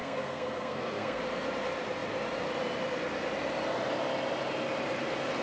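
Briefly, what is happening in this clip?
Inside a 1999 Scania CN113CLL city bus under way: its diesel engine and drivetrain drone steadily.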